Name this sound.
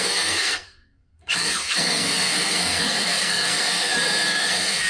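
cordless drill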